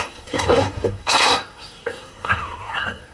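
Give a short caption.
Metal parts of a belt-drive clutch being taken apart and set down on a steel workbench: a series of clinks and clanks, several of them ringing briefly.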